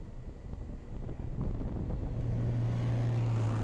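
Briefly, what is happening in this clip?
Bus running on a mountain road, with a tanker truck passing close alongside.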